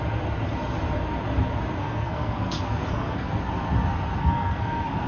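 Steady low rumble of a CNR-built sleeper car on the move, heard from inside the compartment, with a faint steady whine and a single sharp click about two and a half seconds in.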